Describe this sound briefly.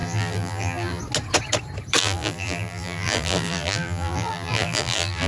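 Hatchet chopping and splitting bamboo poles.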